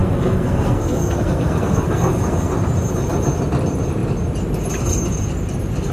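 Diesel engine of a 5-ton dump truck running steadily under load as its hydraulic hoist raises the loaded bed to tip out dirt.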